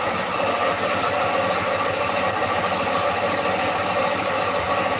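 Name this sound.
machinery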